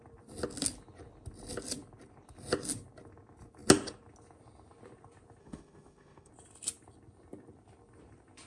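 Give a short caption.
Chef's knife slicing a raw carrot into rounds on a marble board.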